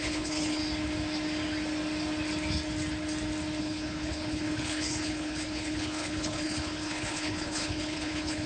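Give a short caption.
A steady mechanical hum at one fixed pitch, with a few light crinkles of a plastic food sachet being opened and shaken out.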